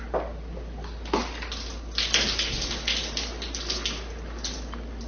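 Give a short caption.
A few short handling sounds.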